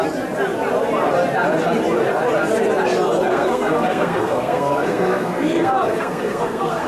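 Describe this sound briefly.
Indistinct chatter: many people talking at once, their voices overlapping with no single speaker standing out.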